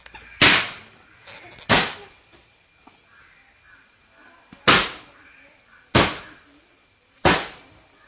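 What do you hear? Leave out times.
A ball bouncing on hard ground.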